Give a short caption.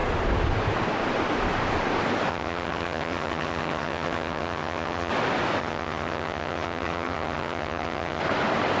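Steady outdoor rushing noise of wind and open air.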